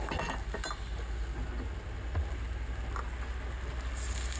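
A metal spatula clinks and scrapes in a wok of seafood in the first second, over a steady low rumble. A little after four seconds a hiss starts as water is poured from a jug into the hot pan.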